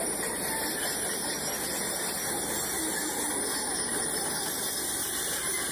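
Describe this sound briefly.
Hydraulic excavators working close by: engines running with a loud, steady hiss.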